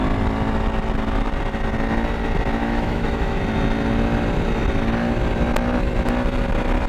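KTM 450 EXC single-cylinder four-stroke engine pulling at steady revs while the supermoto rides a wheelie, with heavy wind noise on the microphone.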